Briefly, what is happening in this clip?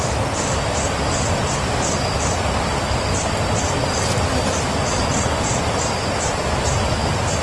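Insects chirping in the forest.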